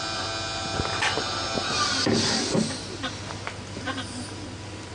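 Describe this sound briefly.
Motors of a Sky-Watcher GoTo telescope mount whining steadily as it slews to a new target.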